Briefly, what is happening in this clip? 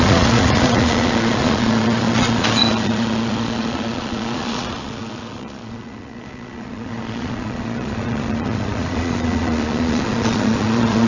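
08-475-4S track tamping machine running.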